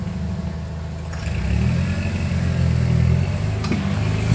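Off-road Jeep's engine running low and steady, then revving up and down from about one and a half seconds in as it climbs over rocks under load. A short knock sounds about four seconds in.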